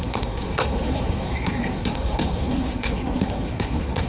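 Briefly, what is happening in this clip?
Meat cleaver chopping at a thin wooden stick.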